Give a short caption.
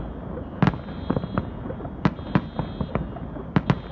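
Aerial fireworks going off in quick succession.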